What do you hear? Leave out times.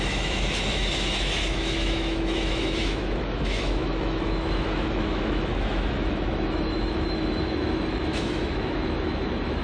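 V/Line N class diesel locomotive running into the station hauling passenger carriages: a steady diesel engine drone with wheel and rail noise.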